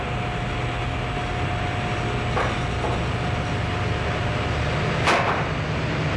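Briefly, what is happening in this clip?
Rough, hissy audio track of an old Sony skip-field videotape playing back, over a steady low hum, with a few clicks.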